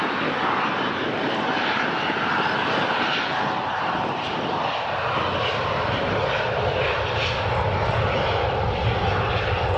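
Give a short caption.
Twin turbofans of an Airnorth Embraer E-Jet at take-off power during its take-off roll.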